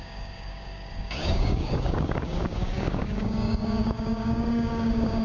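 A drone's electric motors and propellers whine quietly at idle, then spin up sharply about a second in as it lifts off and climbs straight up. Its pitch rises and then settles into a steady propeller buzz over rushing air. It is heard close up through the drone's own onboard camera.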